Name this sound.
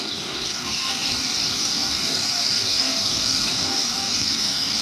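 pouring water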